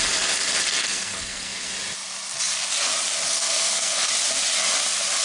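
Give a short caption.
Diced chicken and chopped shallot sizzling in olive oil in a stainless steel frying pan, with a spatula stirring and scraping across the pan.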